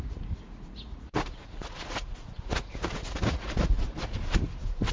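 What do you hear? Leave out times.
Handling noise from a camera microphone rubbing against a jacket while walking: a run of irregular scrapes and knocks over a low rumble.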